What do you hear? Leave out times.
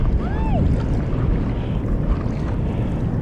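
Wind buffeting the microphone over choppy sea water.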